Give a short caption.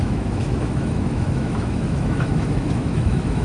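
Steady low rumble and hum of an airliner parked after landing, with no separate events.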